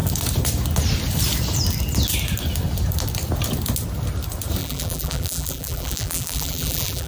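Small campfire of dead pine limbs crackling, with sharp irregular pops and snaps throughout. A faint bird call glides down about two seconds in.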